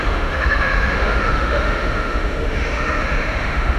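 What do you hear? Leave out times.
People's voices.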